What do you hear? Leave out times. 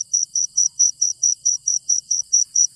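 Cricket chirping loudly in a fast, even rhythm of high-pitched pulses.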